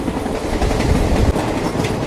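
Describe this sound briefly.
Indian Railways ICF passenger coach running at speed, heard from its open door: a loud, steady rumble and rattle of the wheels on the rails.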